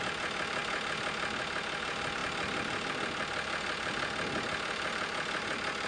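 Yamaha inboard marine diesel engine idling steadily with the engine hatch open.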